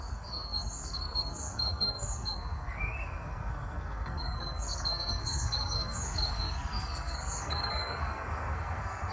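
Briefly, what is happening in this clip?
Small songbirds chirping in short, high, quick phrases, over a steady background rush.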